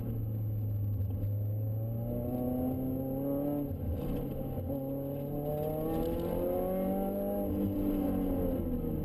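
Supercharged Mazda MX-5's four-cylinder engine heard inside the cabin under hard acceleration, the revs climbing, dropping suddenly at an upshift about halfway through, climbing again, then falling off near the end as the driver lifts.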